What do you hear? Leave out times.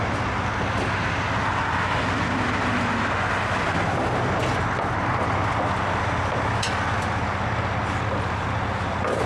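Steady road traffic rumble from cars passing on the road, with a few short sharp knocks as steel light-pole sections are handled on a flatbed trailer.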